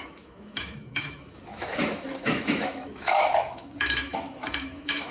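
Cashew nuts dropped one at a time into a nonstick frying pan of ghee, making a scattered series of light taps and clicks.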